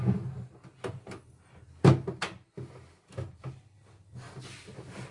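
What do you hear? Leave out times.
Plastic embroidery unit of a portable embroidery machine being handled and slid onto the machine bed.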